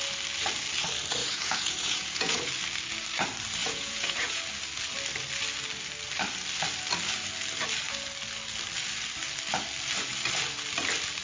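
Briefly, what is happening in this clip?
Cooked rice frying in a non-stick wok: a steady sizzle with many short scrapes and taps of a spatula against the pan as the rice is tipped in and stirred.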